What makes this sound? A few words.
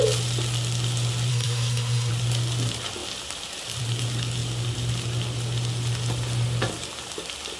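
frying food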